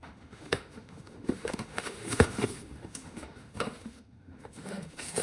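Cardboard box being opened: a few sharp knocks and taps as the lid and flaps are handled, the loudest about two seconds in. From about four and a half seconds in, tissue paper rustles and crinkles as hands part it.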